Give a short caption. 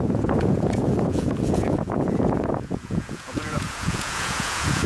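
Wind buffeting the microphone in a choppy low rumble.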